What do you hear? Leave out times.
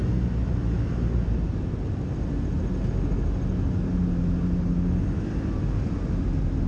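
Skyranger microlight's engine and propeller running steadily in cruise flight, heard from inside the cockpit over loud rushing air noise.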